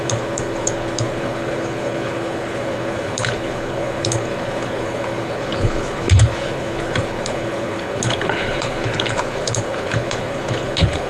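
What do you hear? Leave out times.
Scattered clicks of a computer mouse and keyboard being worked at a desk, over a faint steady hum.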